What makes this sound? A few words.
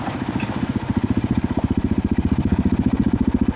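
motorcycle engine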